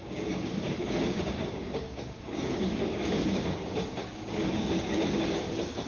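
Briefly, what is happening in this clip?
Hankyu 8300 series electric train pulling out of the station.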